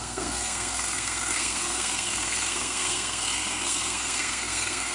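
Steel set screw being ground on a running belt sander: the sander's motor runs steadily, and about half a second in the screw meets the belt and steady metal grinding sets in. The screw is being shortened and ground to a point because it bottoms out in the spindle.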